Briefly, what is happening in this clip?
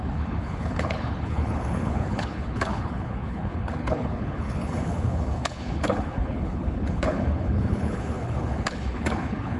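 Skateboard wheels rolling on rough asphalt, a steady rumble, with frequent sharp clacks of the board on the ground from tail pops and landings.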